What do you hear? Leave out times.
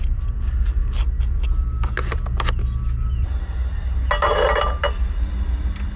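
Palette knife scraping butter across bread: a run of short scraping strokes over a steady low rumble.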